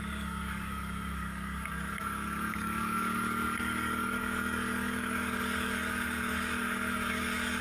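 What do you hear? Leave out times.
ATV engine running steadily as the quad rides along a snow-packed trail.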